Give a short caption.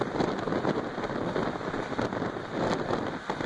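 LHB passenger coach of an Indian Railways express running at speed, heard from an open window: a steady rush of wheel and rail noise, full of sharp clicks and clatter, with wind on the microphone.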